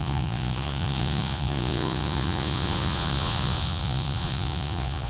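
Cadillac CTS-V coupe's supercharged V8 idling at the drag-strip start line, revved up briefly twice and settling back to idle. A high whine rises and falls along with the second rev.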